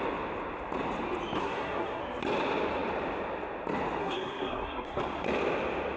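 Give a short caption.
Tennis racket striking the ball in forehand groundstrokes.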